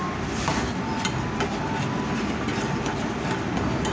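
Saucepan of thickening sweetened milk mixture cooking over a gas burner: a steady hiss with a few faint, scattered clicks.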